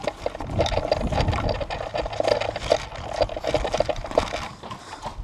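Irregular clicking, rattling and scraping of carried gear and an airsoft rifle, with footsteps on dry dirt, as the player walks. The clicks come in clusters throughout.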